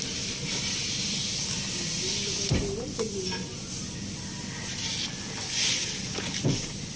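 Steady background hiss, with a few light clicks and two sharper knocks about two and a half seconds in and near the end, as plastic wiring-harness connectors are handled.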